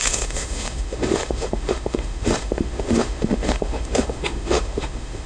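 Close-up crunching and chewing of a sauce-coated deep-fried snack on a skewer. It opens with a loud crisp bite, followed by a run of sharp crunches a few tenths of a second apart.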